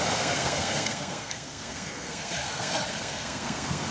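Steady rushing noise of surf and wind, with wind on the microphone.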